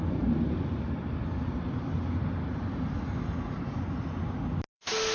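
Steady low road and engine rumble heard from inside a moving car. Near the end it cuts out into a short burst of TV-static hiss with a steady beep.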